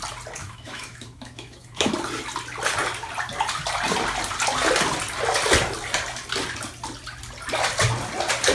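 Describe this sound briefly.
Bathwater sloshing and splashing as a golden retriever puppy paddles and turns circles in a full bathtub.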